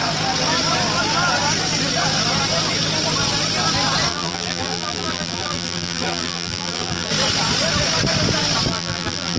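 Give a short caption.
A group of men talking over one another in a dispute, heard at a distance as a jumble of voices, over a steady low engine hum.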